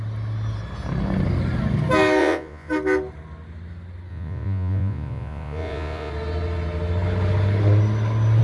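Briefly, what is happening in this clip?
Semi trucks' air horns blowing long chord blasts, several of them in pairs.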